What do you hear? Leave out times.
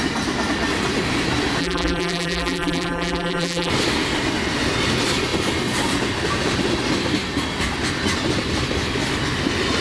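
Freight cars of a passing train rolling by close up, steel wheels clicking over the rail joints with a steady rumble.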